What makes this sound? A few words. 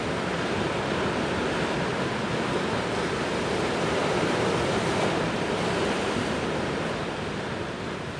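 sea ambience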